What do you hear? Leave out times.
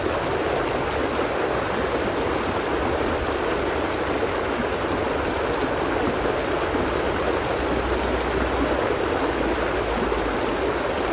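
Stream water flowing steadily, an even, unbroken wash of water noise.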